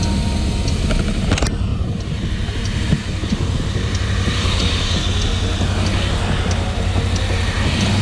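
TGB Blade 1000 ATV engine running at low speed, heard with steady low wind rumble on the mounted camera's microphone. A short sharp click about one and a half seconds in.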